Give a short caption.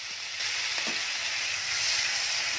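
Chilli masala with green chillies sizzling in a hot non-stick pan with a splash of water added, stirred with a slotted spatula.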